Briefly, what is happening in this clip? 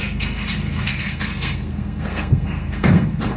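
Light metallic clicks and rattles of bolts being threaded and tightened on a steel truck-bed lift frame.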